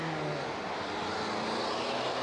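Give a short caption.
Road traffic heard from a moving bicycle: a steady hiss of road and air noise with motor vehicles passing close.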